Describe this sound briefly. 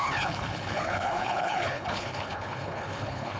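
Motor of an RC catamaran speedboat running at speed.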